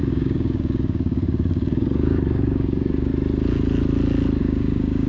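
Dirt bike engine running steadily under load while climbing a steep, rocky dirt track, picking up slightly about two seconds in.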